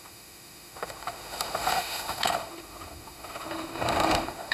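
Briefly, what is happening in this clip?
Handling noise on a Hubsan X4 Pro quadcopter as it is turned over and lifted out of tall grass: rustling and plastic scraping.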